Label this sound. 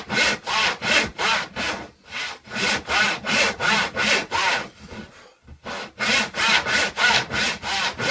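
hand saw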